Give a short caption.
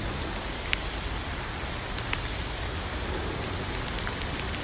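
Steady rain falling: an even hiss with occasional sharper clicks of single drops.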